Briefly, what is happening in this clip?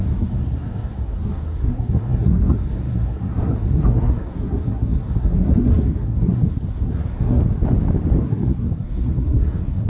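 Wind buffeting the microphone of a bicycle-mounted action camera while riding, a steady low rumble with gusty bursts.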